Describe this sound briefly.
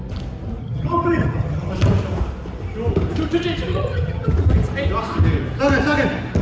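A football being kicked on indoor artificial turf: a few sharp thuds.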